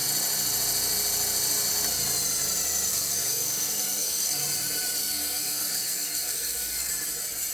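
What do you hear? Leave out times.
Small 9-inch Delta benchtop bandsaw running with no load.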